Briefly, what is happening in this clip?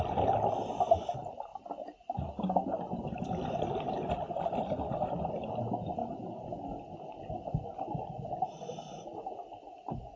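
Underwater scuba breathing through a regulator: long stretches of exhaled bubbles separated by short quiet pauses, with a faint steady high tone behind.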